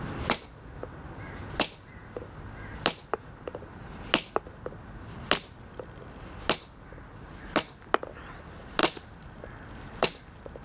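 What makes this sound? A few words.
hammer on stone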